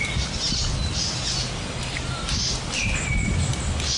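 Wild birds calling: a few short whistled notes that slide slightly down in pitch, and several brief high chirps, over a steady low rumble.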